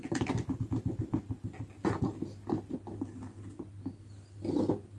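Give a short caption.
Fingers tapping, rubbing and scratching on hollow plastic Hello Kitty toy figures, which clack against each other and the wooden table. The sound comes as quick clusters of light clicks and taps with short pauses between.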